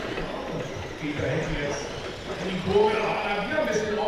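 Men's voices talking indistinctly, race commentary and chatter that carries on through the whole stretch.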